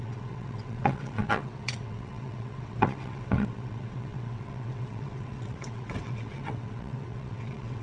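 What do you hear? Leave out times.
Kitchen knife slicing boiled pork on a metal tray while stainless steel tongs hold the meat.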